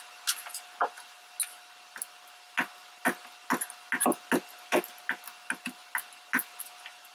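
Scattered small clicks and crinkles of torn magazine paper strips being handled and pressed down, and a glue stick being worked over the paper, coming at irregular intervals.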